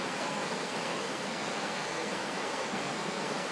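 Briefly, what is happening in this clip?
Whitewater river rushing through rapids and falls: a steady, even wash of water noise that doesn't change.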